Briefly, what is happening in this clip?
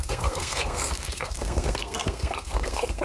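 Close-miked wet chewing and mouth smacking, with a dense run of small clicks, over the crackling sizzle of pork butt slices on an electric grill.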